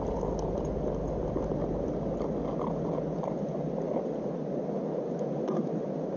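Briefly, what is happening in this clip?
Hot water poured from a collapsible silicone camping kettle into a metal camp mug, with a few light knocks and clinks as the kettle and mug are handled. Under it all runs a steady rushing noise.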